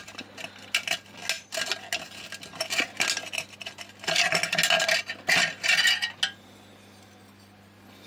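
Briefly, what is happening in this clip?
A small high-speed power tool running with a whine that wavers up and down in pitch as it is worked.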